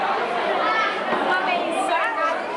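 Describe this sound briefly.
Many people talking over one another: a steady, loud babble of overlapping voices in a large room.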